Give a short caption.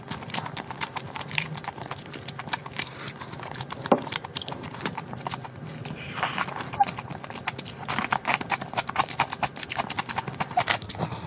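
Close-miked eating sounds: chewing and lip-smacking on pork-bone soup meat and greens, a steady stream of wet mouth clicks with a few louder smacks.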